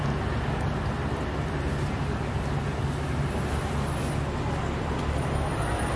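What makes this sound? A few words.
machinery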